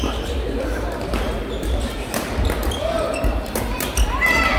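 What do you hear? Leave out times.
Busy indoor sports hall during badminton play: scattered sharp racket-on-shuttlecock hits and shoe squeaks on the wooden court floor, with voices of players and spectators in the echoing hall.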